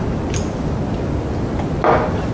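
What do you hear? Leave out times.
A few faint clicks in a quiet room.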